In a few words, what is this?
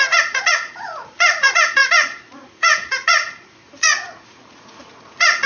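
squeaky toy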